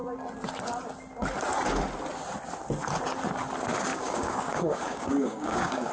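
Police body-worn camera microphone rubbing and knocking against the officer's uniform as he moves, a run of rustles and scrapes with the loudest scrape about two seconds in.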